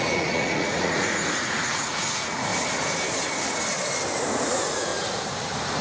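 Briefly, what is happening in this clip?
Jet airliners' turbofan engines running on the ground as they taxi and turn at the runway end: a whine that slides up and down over a steady rush.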